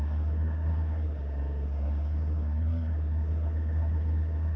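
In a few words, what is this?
wheel loader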